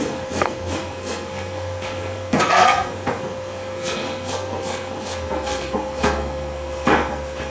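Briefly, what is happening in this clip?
Knife slicing carrots into rounds on a cutting board, a quick run of light taps.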